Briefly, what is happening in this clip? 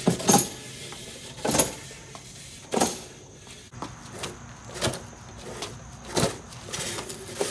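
Repeated pull-start attempts on a two-stroke 42cc Homelite chainsaw engine.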